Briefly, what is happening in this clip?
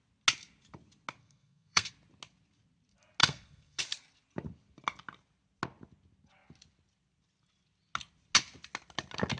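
Batoning: a wooden baton knocking sharply on the spine of a bushcraft knife, driving the blade down through a small log.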